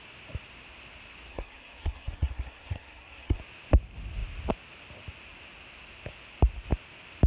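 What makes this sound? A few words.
thumps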